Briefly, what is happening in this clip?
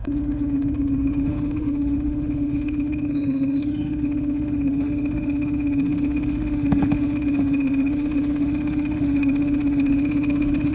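A boat's outboard motor running steadily at a constant low pitch, a trolling pace.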